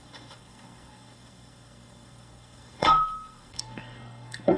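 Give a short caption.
Glass and ceramic clinking on a table as iced pour-over coffee is made: a ceramic dripper, a glass mug of ice cubes and a metal kettle handled and set down. There are scattered light clinks and a few sharper knocks.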